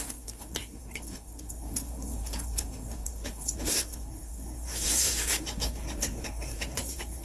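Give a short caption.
A metal spoon clinking and scraping on a ceramic plate while food is mixed and eaten.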